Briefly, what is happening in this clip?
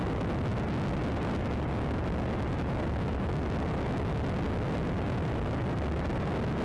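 Gerle-2 open-cockpit light aircraft in flight: its propeller engine runs steadily under a heavy rush of wind across the open cockpit.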